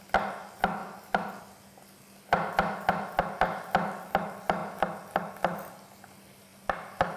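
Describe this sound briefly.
A kitchen knife chopping garlic cloves on a wooden cutting board.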